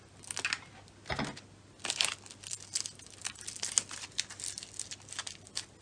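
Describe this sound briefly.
Brown adhesive tape being pulled off its roll and wound around foil-covered wire, crackling and rustling in quick irregular snatches, with the aluminium foil crinkling under it.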